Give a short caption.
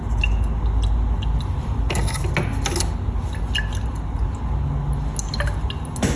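A glass test tube of oil and solvent being handled and shaken, giving a few small glass clicks and faint liquid movement over a low steady hum.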